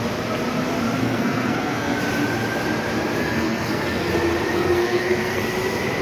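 Electric train's motors whining as it picks up speed, two tones rising slowly and steadily in pitch over the steady rumble of the station.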